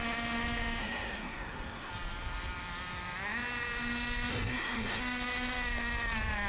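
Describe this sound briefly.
HPI G3.0 HO nitro engine of an HPI WR8 radio-controlled rally car running during break-in. Its pitch repeatedly rises and falls back as the throttle is eased on and off in part-throttle runs.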